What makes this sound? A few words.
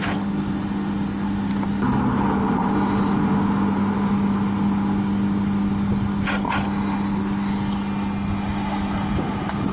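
hum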